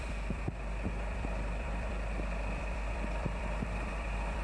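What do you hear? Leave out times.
Scania P340's gas-fuelled five-cylinder engine idling steadily.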